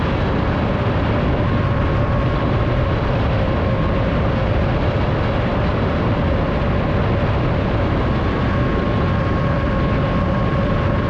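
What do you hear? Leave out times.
Seven-inch FPV quadcopter's Racerstar 2508 brushless motors and three-blade props, heard through the onboard GoPro at a steady cruise. A constant whine drifts slightly up and down in pitch over a heavy rush of air noise.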